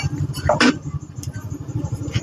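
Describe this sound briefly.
Metal motorcycle clutch parts clicking and clinking as they are handled and fitted together.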